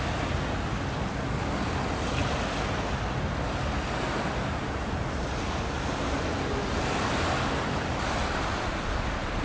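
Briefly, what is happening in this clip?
Wind buffeting the microphone over the wash of sea waves: a steady, even noise with a heavy low rumble and no distinct events.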